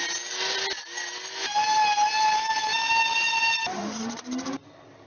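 Power drill motor whining in several short runs, each at a steady pitch, the longest in the middle; near the end the motor winds down with a falling pitch.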